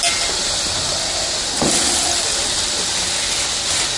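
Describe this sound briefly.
Water heating in a steel karai sizzling steadily as lumps of jaggery go in to melt down into syrup.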